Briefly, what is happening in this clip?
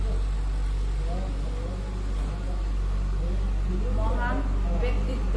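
Steady low hum made of several even tones throughout.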